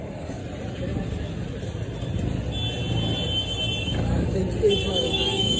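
Busy street background: a steady low traffic rumble with voices nearby, and a thin high-pitched tone heard twice, once about halfway through and again near the end.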